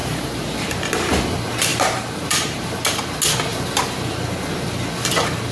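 Metal spatula clicking and scraping against a nonstick frying pan while stirring string beans in sauce: irregular sharp clicks over a steady low hum.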